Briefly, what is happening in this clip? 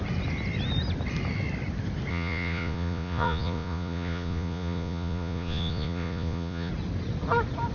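Waterfowl on a pond calling: about five short calls, spread out.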